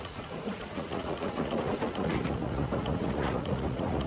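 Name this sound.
steam locomotive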